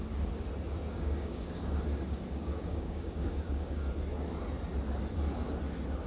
Cra., Medellín, Antioquia, Colombia - Ambiente barrio
Noviembre 9. El Poblado, Transversal 2
6.201793, -75.563104
5:40 am
Coordenadas:
Barrio el poblado, transversal 2
Descripción: Sonido en la madrugada en un barrio en el poblado.
Sonido tónico: Ambiente y sonido atmosfera del lugar.
Señal sonora: Personas que se escuchan hablando a veces en el fondo.
Técnica: Micrófono Estéreo con el celular.
Tiempo: 2:29 minutos
Integrantes:
Juan José González
Isabel Mendoza Van-Arcken
Stiven López Villa
Manuela Chaverra
November 2021